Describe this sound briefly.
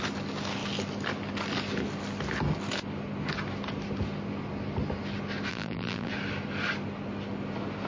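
Clear plastic shrink wrap crinkling and rustling as it is peeled off a cardboard album box, with light handling taps and clicks.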